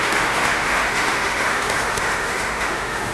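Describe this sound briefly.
Audience applauding, dense clapping that gradually dies away.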